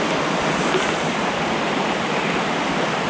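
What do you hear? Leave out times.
Steady, even rushing of flowing water, unbroken throughout.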